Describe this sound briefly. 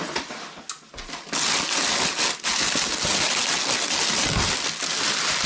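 Hand rummaging through polystyrene packing peanuts and plastic bags in a cardboard box.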